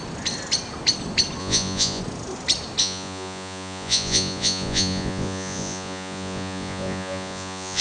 Chemin des Ronferons, Merville-Franceville-Plage, France - Birds
Birds around my home place, Zoom H6
November 2018